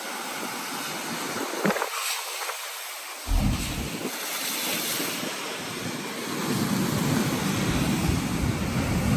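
Sea surf surging and washing over the rocks around a coastal blowhole: a steady rush of water with a sudden loud surge about three and a half seconds in, then a louder, building rush in the second half. Wind buffets the microphone with a low rumble.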